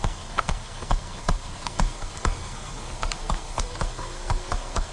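A pen stylus clicking and tapping on a tablet computer's screen while handwriting: faint, irregular light clicks, a few a second.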